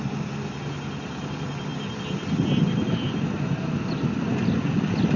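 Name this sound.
construction machinery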